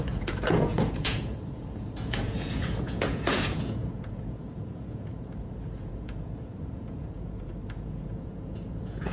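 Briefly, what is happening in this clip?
Handling noises from multimeter probes and cables on a workbench.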